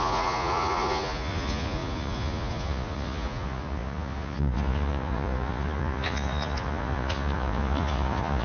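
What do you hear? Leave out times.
BMX bikes riding on pavement and concrete: tyres rolling with wind rushing over the microphone, and several sharp knocks of the bike striking ledges and the ground.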